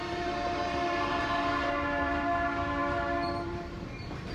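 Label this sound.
freight train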